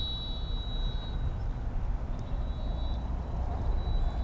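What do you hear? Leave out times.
Outdoor ambience: a steady low rumble.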